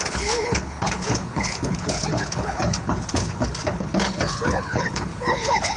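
Footsteps knocking irregularly on a metal footbridge deck, with a small child babbling without words over them.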